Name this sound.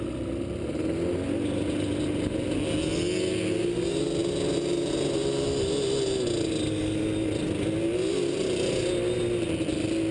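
ATV engine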